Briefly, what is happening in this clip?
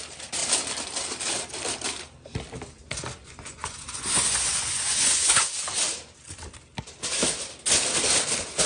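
Aluminium foil crinkling and rustling in irregular bursts as it is handled and spread over a dish to cover it.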